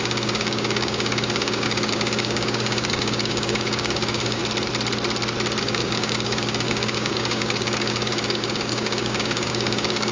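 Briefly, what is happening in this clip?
Film projector running: a steady mechanical whir with a low hum.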